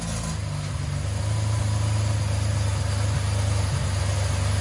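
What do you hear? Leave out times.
Lamborghini Aventador 6.5-litre V12 fitted with aftermarket test pipes and a cat-back exhaust.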